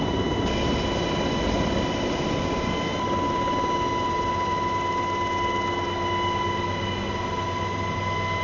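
UH-60 Black Hawk helicopter running, heard from inside the cabin: a steady loud drone of engines and rotor with a steady high-pitched whine over it.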